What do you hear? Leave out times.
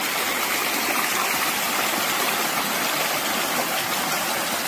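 Shallow river water rushing and splashing over rocks and stones, a steady rushing noise.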